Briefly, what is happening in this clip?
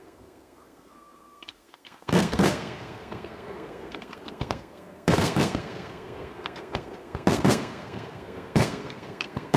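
Aerial firework shells bursting in a pyrotechnic display.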